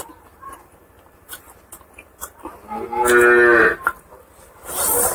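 A cow moos once, a drawn-out call of about a second, about three seconds in. A short breathy hiss follows near the end.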